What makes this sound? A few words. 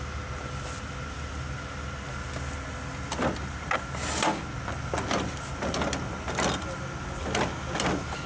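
lowering device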